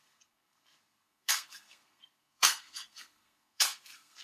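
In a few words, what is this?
juggling ball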